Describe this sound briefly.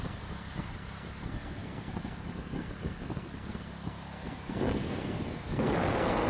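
Wind rushing over a phone microphone from a moving car, loud and even.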